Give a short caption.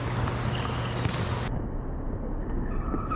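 Basketball game noise in a large gym: sneakers squeaking on the court floor and a ball bouncing over a steady hum.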